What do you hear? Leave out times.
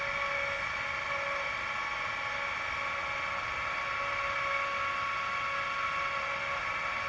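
Sound decoder of an H0-scale ČSD class 751 "Bardotka" diesel locomotive model playing the diesel engine idling steadily. It comes through the model's small onboard speaker, so it sounds thin and has no low end.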